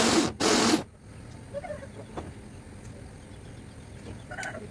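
Two short loud bursts from a hand-held power drill driving screws into the corrugated metal roof sheets, in the first second. After that, chickens cluck now and then and there are a few light taps.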